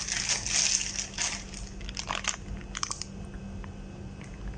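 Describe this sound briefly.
Thin plastic takeaway bags of curry gravy crinkling and rustling as they are handled, opened and squeezed out over rice, in several bursts.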